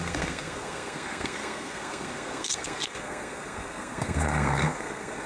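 Plastic handling sounds from a laptop's screen bezel being fitted back onto the lid: two sharp clicks about three seconds in, then a short scraping rustle near the end.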